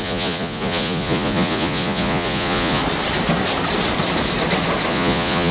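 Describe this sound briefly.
Hailstorm.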